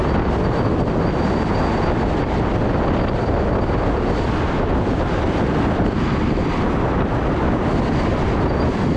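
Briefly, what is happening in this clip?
Steady wind rush buffeting the microphone of a riding camera, mixed with road and traffic noise. A faint high whine comes and goes.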